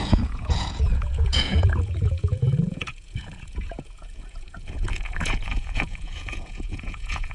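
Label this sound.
bubbles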